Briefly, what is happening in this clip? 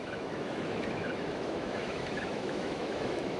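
Steady rush of ocean surf breaking on a sandy beach, mixed with wind noise on the microphone.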